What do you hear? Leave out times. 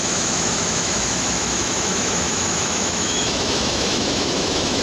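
Outdoor creek ambience: a steady high insect drone over an even hiss.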